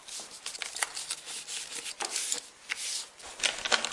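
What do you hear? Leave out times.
Paper crinkling and rustling in irregular little crackles as it is handled and folded by hand, as in making paper swans.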